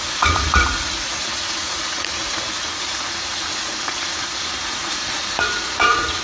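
Wooden spoon stirring cooked brown rice in a pot, knocking against the pot with a short ring about half a second in and twice near the end, with one sharp click in between. Under it, a steady sizzle of fish frying in oil in a pan.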